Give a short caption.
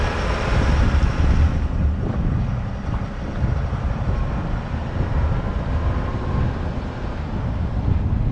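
A van's engine running as it drives past.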